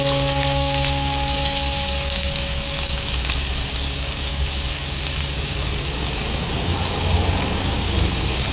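Diced onion, carrot and celery sizzling steadily as they sauté in oil in a nonstick frying pan, with small scattered crackles as a spatula stirs them.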